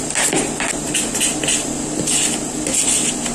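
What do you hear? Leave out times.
Spatula scraping and clicking against the bowl while melted chocolate is poured into a mould.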